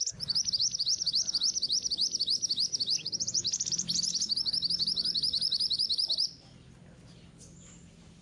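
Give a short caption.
A mantenan kuning songbird singing a fast rolling trill (ngerol).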